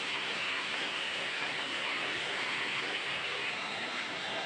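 Steady rushing hiss of water pouring down a waterfall.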